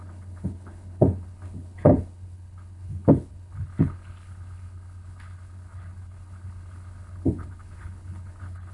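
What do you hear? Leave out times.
Wooden cut-outs and small figurines knocked and set down on a tabletop.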